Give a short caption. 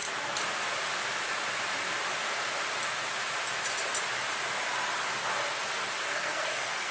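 Steady rushing hiss of blowing air, even in level throughout, with a few faint light clicks of small tools handled on the bench.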